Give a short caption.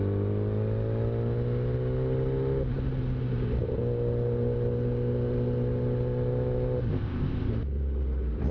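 Inline-four superbike engine pulling under load while riding.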